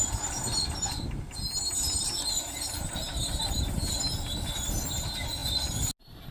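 Crawler bulldozer working: the diesel engine rumbles under the squealing and clanking of its steel tracks. About five and a half seconds in, the sound cuts off for a moment and comes back quieter.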